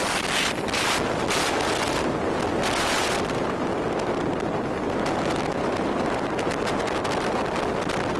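Loud wind buffeting the microphone over the steady rush of a boat moving at speed across the water.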